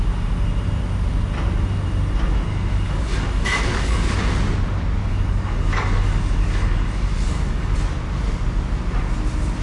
Oliphant St, Poplar, London, UK - RHG #2.1
Recorded with a pair of DPA 4060s and a Marantz PMD661.